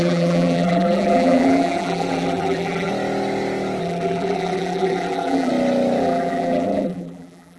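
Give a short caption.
Ford F-150 pickup's engine revving hard in two long pulls as it pushes through deep mud.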